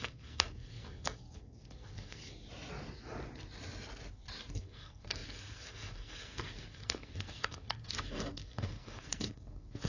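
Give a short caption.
Thin origami paper being folded and pressed into creases by hand: irregular crinkling and rustling with small sharp crackles.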